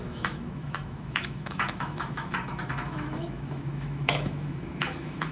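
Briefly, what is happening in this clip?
Small plastic balls bouncing and rolling on a glass tabletop.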